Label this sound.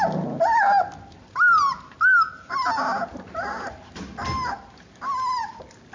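puppy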